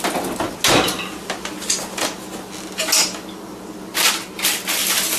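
Kitchen oven being closed up: metal rattles of the oven rack and the oven door shutting with a knock about half a second in, then a few lighter clicks and knocks, over a faint steady hum.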